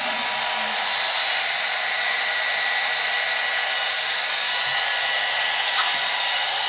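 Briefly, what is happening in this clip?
Hand-held hair dryer running steadily: a rush of air with a steady motor whine over it, drying a damp paste coating on a bottle. Two brief clicks come through along the way.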